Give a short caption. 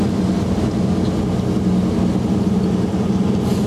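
Tour coach's engine running with a steady low drone, heard from inside the passenger cabin as the bus climbs a mountain road.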